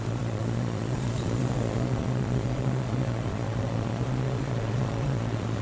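Steady low mechanical hum with an even hiss behind it, unchanging throughout.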